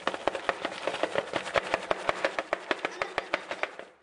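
Popcorn kernels popping: a rapid, irregular run of sharp pops that stops abruptly about four seconds in.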